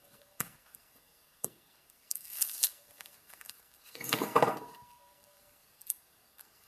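A strip of patterned card being handled on a craft mat: a few light taps and rustles, with a louder rustle about four seconds in as the strip is set down.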